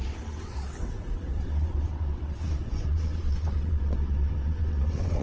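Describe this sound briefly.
Steady low rumble inside a railway couchette compartment.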